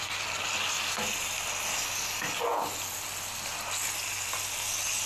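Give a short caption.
Seafood spaghetti sizzling steadily in a frying pan as it is tossed and stirred with a spatula.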